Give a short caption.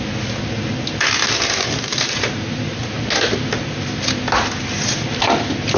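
Cardboard box and packing material being opened and handled: irregular rustling, crinkling and tearing, with scattered knocks, over a steady low hum.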